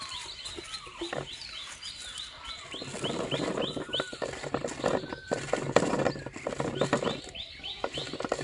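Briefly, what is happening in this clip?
A bird repeating fast, high chirping trills in runs.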